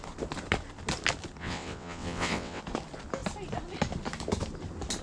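Hooves of ridden horses striking a hard, stony dirt track: an irregular run of sharp clops from more than one horse.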